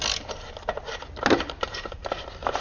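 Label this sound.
power driver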